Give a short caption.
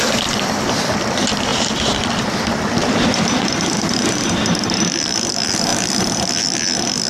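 Spinning reel cranked while a hooked pike is played, with a steady high whirring and scattered clicks from the reel.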